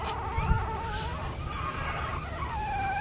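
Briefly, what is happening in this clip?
Litter of newborn puppies whimpering and squeaking.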